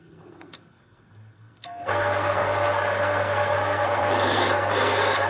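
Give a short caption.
Drill press motor running steadily with a low hum while the bit cuts into a brass plate.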